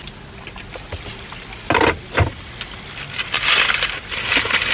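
Two sharp knocks about one and a half seconds in, half a second apart, then the crinkling and rustling of takeout food wrappers being handled.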